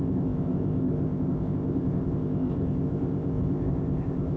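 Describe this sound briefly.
Airliner cabin noise in flight: a steady low rush of engines and airflow heard inside the cabin, with a faint hum.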